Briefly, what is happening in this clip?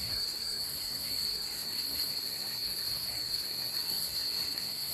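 A steady, shrill chorus of night insects holding two high continuous pitches.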